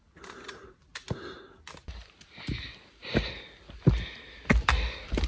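Footsteps of a hiker on a rocky, root-covered forest trail: irregular thumps and clicks, about a dozen, with breathing in between.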